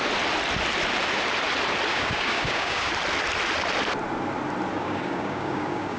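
Shoreline ambience: a steady hiss of wind and water at a rocky sea edge, with a few soft low thumps. About four seconds in it cuts off abruptly to quieter indoor room tone with a faint steady hum.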